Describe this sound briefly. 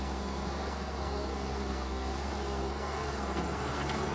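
Electric motors of a radio-controlled toy excavator whining as the boom, arm and bucket move, the pitch stepping up and down with each motion. A few sharp clatters.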